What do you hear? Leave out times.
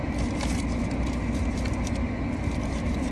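Aluminium foil wrapper and paper bag crinkling in short, scattered bursts as a burrito is handled, over a steady low hum in a car cabin.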